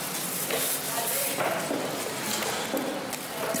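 A knife and raw tuna being worked on a wet wooden chopping block: a run of scraping and wet handling noises, with voices talking in the background.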